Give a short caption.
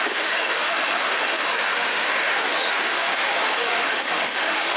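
Freight train cars rolling past, wheels clattering over the rail joints with irregular clicks and a faint high wheel squeal.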